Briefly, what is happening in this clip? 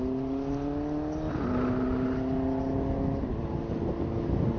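A motor speeding up.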